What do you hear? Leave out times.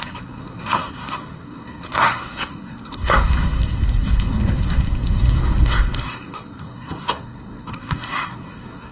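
Knife slicing a green bell pepper on a wooden cutting board.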